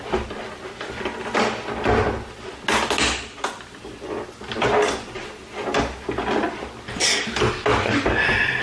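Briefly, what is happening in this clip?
Plastic case of a Philips 243V5LHAB LCD monitor being pried apart by hand and screwdriver: irregular sharp clicks and snaps of the bezel clips and panel, with scraping and creaking of plastic in between.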